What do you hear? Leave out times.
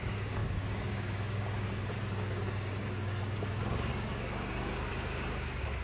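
Engine of an open, roll-caged off-road vehicle running steadily as it drives along a dirt road, a loud low hum with road noise over it.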